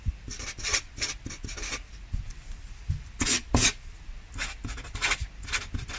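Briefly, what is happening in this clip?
Felt-tip permanent marker scratching on paper in quick, irregular strokes as wrong answers are crossed out and corrections written.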